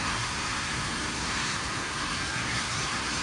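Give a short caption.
A Bombardier CRJ-900 regional jet's twin rear-mounted turbofans running at taxi power as it pulls up to the gate. A steady high whine sits over a low rumble.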